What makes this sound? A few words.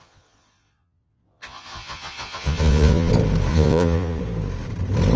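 car engine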